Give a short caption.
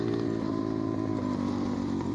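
Dirt bike engine running and revving up and down as the bike is ridden, heard up close from the bike itself.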